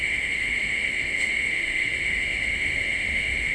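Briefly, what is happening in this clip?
Night-time insect chorus, a steady high-pitched chirring made of several layered tones that holds unchanged throughout.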